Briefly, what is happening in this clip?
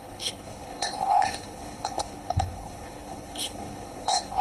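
Light clinks and taps as loose black tea goes into a glass teapot.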